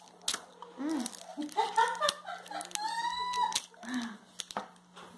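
A girl's voice in short bursts with no clear words, including one long high drawn-out note about two and a half seconds in, over a few sharp clicks and light crinkles from handling a plastic gumball package.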